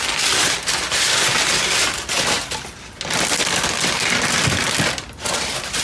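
Zip-top plastic bag and paper towel crinkling and rustling as raw chicken drumsticks are patted dry and put into the bag, in irregular bursts, with a soft thump just before four and a half seconds in.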